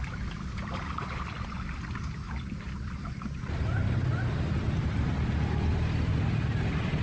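Wind buffeting the microphone: a steady low rumble with a few faint clicks, growing louder and fuller about three and a half seconds in.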